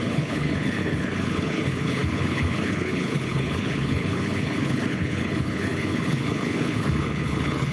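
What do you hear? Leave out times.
Motorized outrigger boat (bangka) engine running steadily while under way, mixed with the rush of water splashing off the outrigger float.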